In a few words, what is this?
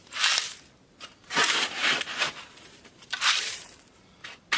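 gravel raking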